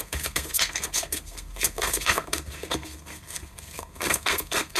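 A deck of oracle cards being shuffled by hand: an irregular run of crisp card flicks and slaps, busiest near the end.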